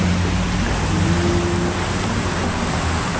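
A steady, even hiss with a faint low hum underneath.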